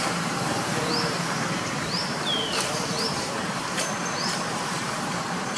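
Outdoor wildlife ambience: a steady hiss with a short, high rising chirp repeated about once a second, one lower falling call about midway, and a few faint clicks.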